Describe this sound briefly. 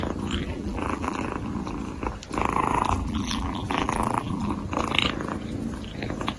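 A kitten purring steadily and quietly close up, with scattered faint clicks.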